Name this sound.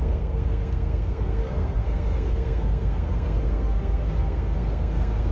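bus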